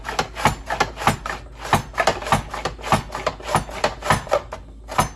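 Pampered Chef Rapid-Prep Mandoline cutting a carrot into thin julienne sticks as its pusher is worked down the chute: a quick, even run of sharp plastic clacks, about three a second.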